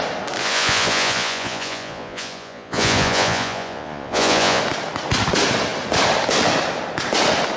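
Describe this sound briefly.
Aerial fireworks bursting overhead.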